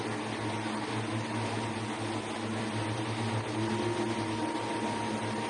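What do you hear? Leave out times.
Machinery running steadily: a constant low hum under an even wash of noise.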